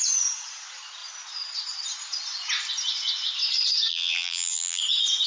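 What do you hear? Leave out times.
Birds singing: phrases of fast trills and high whistles, one after another.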